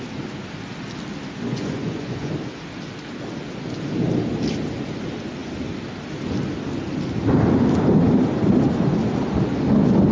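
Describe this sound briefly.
Thunder and rain in a tropical cyclone storm.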